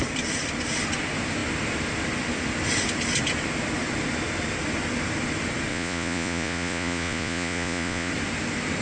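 Steady rush of airflow and air conditioning with a low hum in a Boeing 737-800 flight deck during approach, with one brief knock just after the start and a faint patter of clicks about three seconds in.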